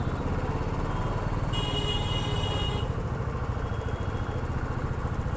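Royal Enfield Classic 350's single-cylinder engine running steadily at low riding speed, its firing pulses even and unbroken. About one and a half seconds in, a high-pitched horn sounds for about a second.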